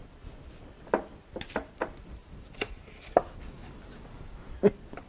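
A deck of tarot cards being shuffled by hand: irregular light slaps and clicks of the cards against each other.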